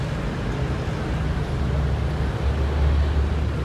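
Steady low background rumble with no distinct events, swelling briefly about three seconds in.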